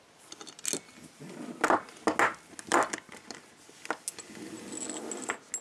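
Metal clinking and clattering as the 1941 MCI handcuffs and their tubular keys are handled and set down: a series of sharp clinks in the first three seconds, then lighter clicks and a soft rustle.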